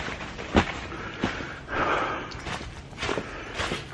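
Footsteps on a floor strewn with dry leaves and debris, about six steps at a walking pace, the loudest just under a second in.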